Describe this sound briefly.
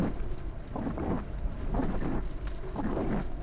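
Thunderstorm rain with gusting wind that buffets the microphone in irregular surges over a steady low rumble.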